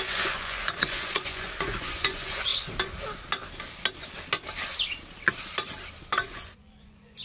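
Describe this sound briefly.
Goat bones, onion and tomatoes sizzling in oil in a stainless steel pressure cooker while a steel ladle stirs, clicking and scraping against the pot.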